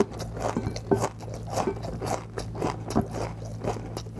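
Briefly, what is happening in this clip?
Close-miked crunching and chewing of crispy gim-bugak, fried seaweed chips coated in glutinous rice and sesame, with dense crackles running throughout. A low steady hum lies underneath.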